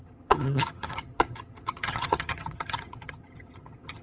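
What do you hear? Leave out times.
Plastic screwdriver handles clicking and knocking against each other and the rack as they are picked through, a run of light irregular clicks.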